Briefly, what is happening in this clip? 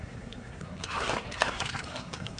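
Shallow muddy water splashing and sloshing in irregular bursts as bare feet wade and hands grope through it, over a steady low wind rumble on the microphone.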